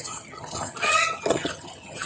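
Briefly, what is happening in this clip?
Chickens clucking faintly, a few short calls spread through, over soft eating sounds.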